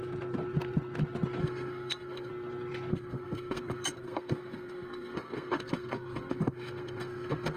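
Close-up eating sounds: chewing and lip smacks, with fingers and a spoon working food on a plate, as many short irregular clicks. Underneath runs a steady mechanical hum.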